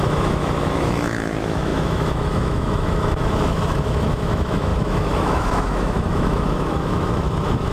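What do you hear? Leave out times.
Small motorcycle engine running steadily while riding through town traffic, with constant road and wind noise.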